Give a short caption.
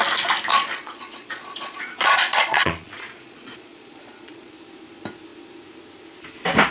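Scattered metal clanks of an aluminium saucepan being handled on a gas stove's grate, over a steady low hum.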